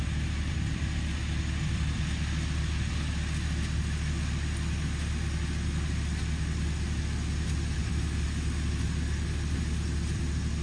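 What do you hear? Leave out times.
Farm tractor engine running steadily, with a strong low rumble.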